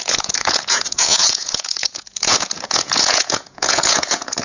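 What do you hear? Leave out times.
Foil trading-card pack wrapper being torn open and crinkled.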